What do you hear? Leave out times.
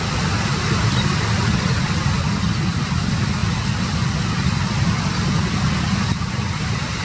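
Steady rumbling wind on the microphone over the wash of ocean surf breaking on the beach.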